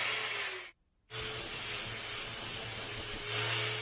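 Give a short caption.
Light metal clicks and taps of hardware being threaded by hand into plywood.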